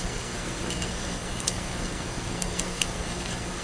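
A handful of faint, light clicks from small metal parts of a Yankee ratchet screwdriver's mechanism being handled and picked up, over a faint steady low hum.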